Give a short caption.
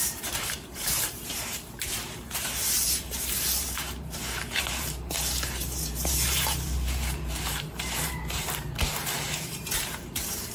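A spatula stirring and scraping thick, wet cookie batter in a stainless steel bowl, beating eggs into creamed butter and sugar: a steady run of soft, sticky scrapes against the metal.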